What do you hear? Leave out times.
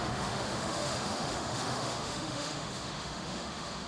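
Airbus A320-214 airliner's CFM56 turbofan engines passing low overhead on final approach.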